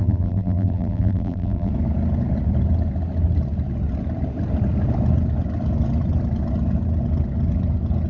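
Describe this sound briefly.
Inboard engine of an antique wooden runabout running at low speed as the boat passes, a steady low engine note.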